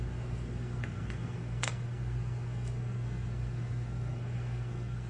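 Steady low hum of room background noise, with a few faint handling clicks and one sharper click about one and a half seconds in as a lip gloss tube is unscrewed and its wand drawn out.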